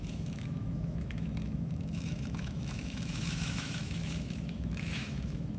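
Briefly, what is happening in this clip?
Plastic bags crinkling and rustling in bouts as brown sugar is poured from its bag onto a metal spoon and tipped into a zip-top bag.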